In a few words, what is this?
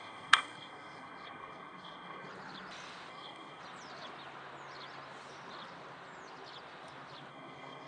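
tongs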